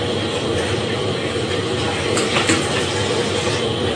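Milk and vermicelli boiling in a pot: a steady bubbling hiss that cuts off suddenly near the end.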